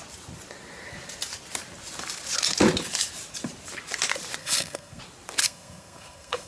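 Small folded paper slip rustling and crinkling as it is unfolded in the hands, with a sharp knock about two and a half seconds in and a few lighter clicks after.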